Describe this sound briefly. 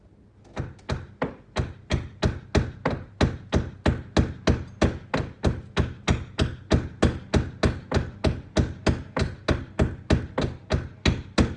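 Hammer driving a nail into a window frame to fix it in its opening.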